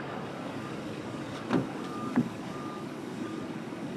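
Steady noise of queued road traffic, with two sharp knocks about two-thirds of a second apart near the middle. A faint high beep repeats three times in the second half, about once every 0.7 seconds, like a reversing or warning beeper.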